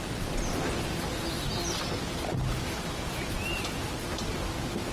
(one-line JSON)
{"title": "Wikiwemikong, Ojibwe First Nation, Manitoulin Island, Ontario - Wikiwemikong, Ojibwe First Nation, Manitoulin Island, Ontario", "date": "2009-07-11 04:30:00", "latitude": "45.53", "longitude": "-81.85", "altitude": "190", "timezone": "Europe/Berlin"}